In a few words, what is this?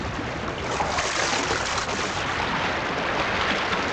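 water splashing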